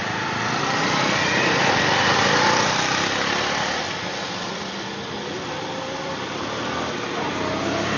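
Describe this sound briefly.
Motor vehicle engines running on a road, with motorcycles passing a safari jeep.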